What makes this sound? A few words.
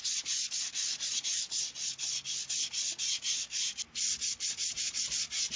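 sanding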